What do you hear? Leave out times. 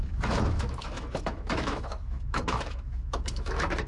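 Scrap appliances and sheet metal being shifted in a pickup truck bed.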